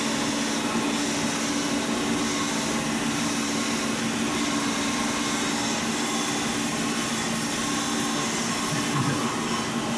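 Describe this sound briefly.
Steady drone of running machinery: a loud, even hiss with a low two-note hum under it, unchanging throughout.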